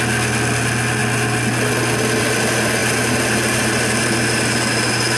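Bandsaw running with a steady hum while its blade cuts a notch into a small wooden rail.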